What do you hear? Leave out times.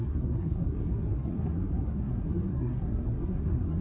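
Steady low drone inside a jet airliner's cabin on the ground just after landing, the engines at idle and the cabin air running, with a steady hum.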